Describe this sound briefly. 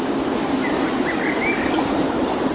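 Steady rush of water, like surf, with a songbird's short chirping calls in three brief bursts.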